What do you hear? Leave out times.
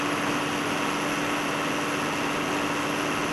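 Farm tractor engine idling steadily.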